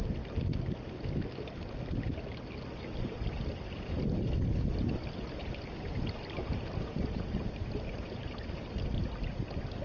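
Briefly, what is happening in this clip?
Water washing along the hull of a Hobie Adventure Island sailing kayak under way, with wind buffeting the microphone.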